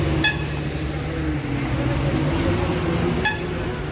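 Heavy truck engines running with a steady low rumble, and two short vehicle-horn toots, one about half a second in and one near the end.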